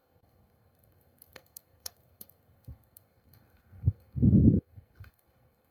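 Scattered light clicks and taps from hands handling food and dishes, with a short, loud, low thump about four and a half seconds in.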